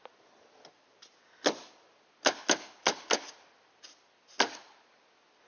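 A series of about seven sharp knocks, irregularly spaced over about three seconds, some with a short ring after them.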